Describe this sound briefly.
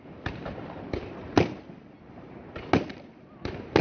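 Fireworks display.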